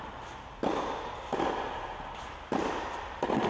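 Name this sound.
tennis ball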